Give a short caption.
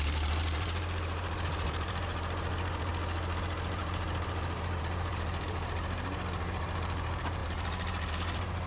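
1956 Caterpillar D6 9U crawler dozer's diesel engine running steadily with a deep hum while the machine crawls and pushes dirt with its blade.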